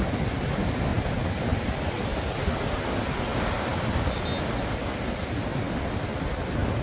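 Steady rushing noise of wind buffeting the microphone over surf breaking along the beach, with no distinct events.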